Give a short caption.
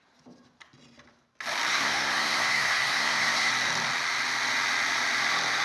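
Electric jigsaw.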